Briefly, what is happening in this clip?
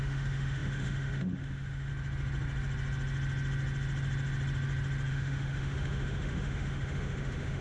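Helicopter engine and rotors in flight, heard inside the cabin as a loud, steady drone with a strong low hum.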